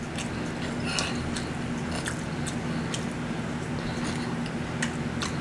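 A person chewing a mouthful of food close to the microphone: scattered faint wet clicks and soft mouth sounds over a steady low hum.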